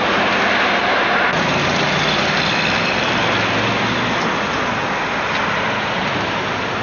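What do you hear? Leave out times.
Street traffic: a steady wash of passing car noise.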